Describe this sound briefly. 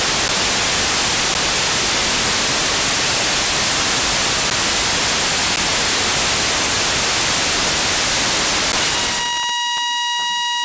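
FM radio receiver audio of the AO-92 (Fox-1D) satellite downlink.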